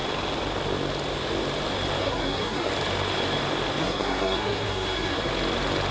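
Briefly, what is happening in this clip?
CH-53K King Stallion heavy-lift helicopter running, its rotor blades chopping steadily over a high, even whine from its three turboshaft engines.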